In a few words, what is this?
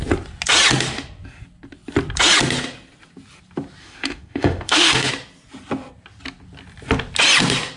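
stapler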